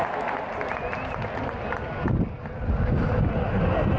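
Outdoor crowd of spectators chattering, with scattered hand claps in the first couple of seconds and a dull thump about halfway through.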